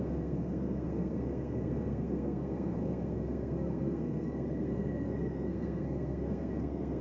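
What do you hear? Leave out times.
Steady cabin roar inside a Bombardier CRJ regional jet in flight: rushing air and the hum of its rear-mounted turbofan engines, with a faint high whine throughout.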